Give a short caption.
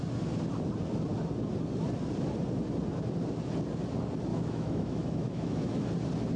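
Wind buffeting the microphone over water rushing past the hull of a moving Star Ferry: a loud, steady wash of noise with no distinct events.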